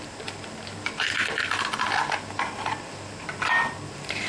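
Rapid light clicks and taps as an egg and its shell are handled over a stand mixer's stainless steel bowl while the mixer is stopped. Near the end comes one sharper clink with a short ring.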